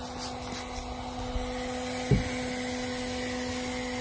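Electric heat gun running with a steady hum, blowing hot air over the kayak's plastic hull, with one brief low thump about two and a half seconds in.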